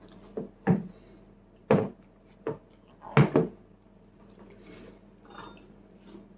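Plastic sippy cup and tableware knocking on a high-chair tray: about five sharp knocks in the first three and a half seconds, then a few faint clicks.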